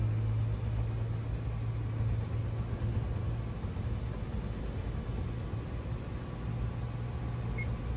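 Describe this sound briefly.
An aircraft pushback tug's engine running steadily as it pushes an airliner back, heard from inside the tug's cab as a loud low drone.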